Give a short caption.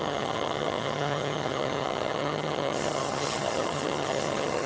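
Steady blowing noise of a running machine.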